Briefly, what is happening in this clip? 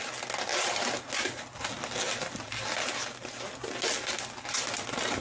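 Long white latex twisting balloon squeaking and rubbing as it is twisted into a series of small two-finger loops: a steady string of irregular squeaks and crinkles.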